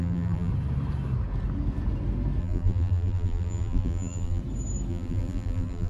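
Steady low rumble of a car driving slowly through city streets, heard from inside the moving car: engine and tyre noise.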